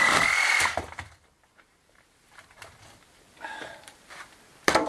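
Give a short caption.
A handheld cordless power tool running steadily against an old stone-and-mud wall.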